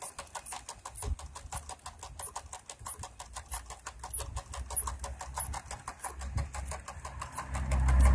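Rapid, even ticking of the Hasler Bern recording speedometers' clockwork (chronometric) mechanism while the speedometers run. About 7.5 seconds in, a louder low hum from the universal motor driving the tachogenerator by belt rises under the ticking.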